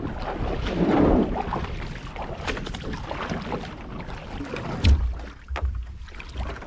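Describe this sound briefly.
Water sloshing and splashing around a person wading beside a canoe in a shallow river and stepping into it, with a few light knocks against the canoe.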